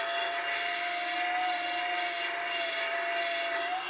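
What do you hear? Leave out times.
Mini belt sander with a 60-grit belt grinding weld beads flush on sheet-steel body panel: a steady whine that sags slightly in pitch as it bears on the metal.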